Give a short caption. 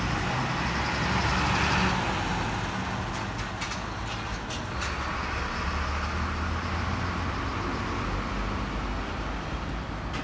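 Low rumble of road traffic.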